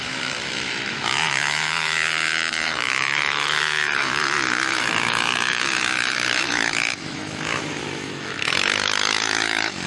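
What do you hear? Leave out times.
Motocross bike engines revving hard and falling back over and over as the riders accelerate, shift and brake around the track.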